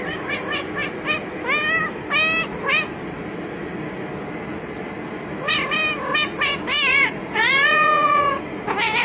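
Several cats meowing: a run of short meows in quick succession, a pause, then more meows, some long and drawn out, over a steady background hiss.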